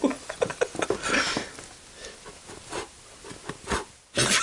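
Soft rustling and light taps from people moving about, with brief murmurs of voices; the sound drops out for an instant near the end.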